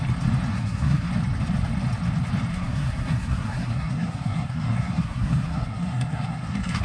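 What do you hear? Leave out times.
Vehicle engine running steadily, a low even hum with a rumble underneath.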